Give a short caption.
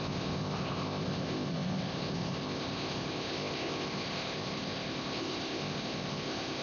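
Piper PA-28's piston engine and propeller heard from inside the cabin, running at low power.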